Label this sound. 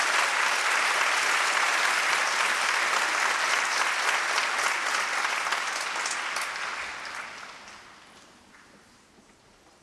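applause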